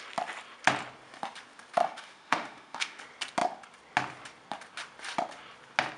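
Tennis ball hit with a junior racket against a garage door and bouncing on asphalt: a string of sharp knocks, about two a second, some louder than others.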